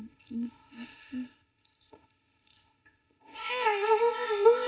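A few short soft vocal sounds, then about three and a half seconds in a one-year-old girl breaks into a loud wail, one long held cry. It is a toddler's protest cry at having her ice cream cone taken away.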